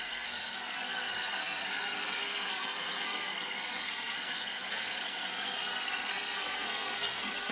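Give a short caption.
Sanding disc on an electric motor running with a steady whine while the edge of a wooden board is pressed against it, the whine shifting in pitch as the pressure changes, with a few brief dips.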